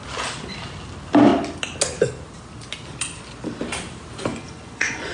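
Plastic cups and tableware knocking and clattering on a table while eating: a solid knock about one and a half seconds in, a few lighter clicks after it, and another sharp knock near the end.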